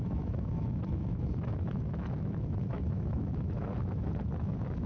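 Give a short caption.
Wind buffeting the microphone of a camera on a moving motorbike, mixed with the bike's engine and road noise: a loud, steady low rumble.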